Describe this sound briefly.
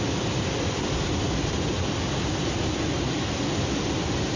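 Steady rush of flowing water, even and unbroken throughout.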